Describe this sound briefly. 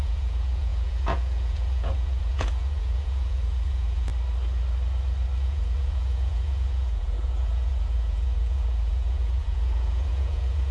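Steady low rumble of a pickup truck driving, heard from inside the cab.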